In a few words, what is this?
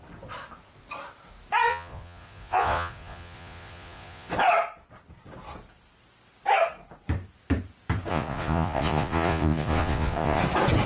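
dog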